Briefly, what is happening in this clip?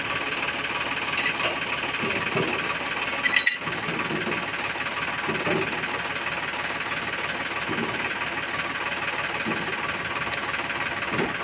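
Sonalika DI 740 III tractor's diesel engine idling steadily.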